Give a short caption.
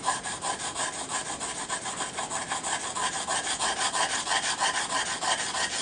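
A block of polishing charcoal rubbed back and forth over a wet, urushi-lacquered wooden tanto mount: steady gritty scraping in quick strokes, wet-sanding the cured lacquer coat smooth before the next layer.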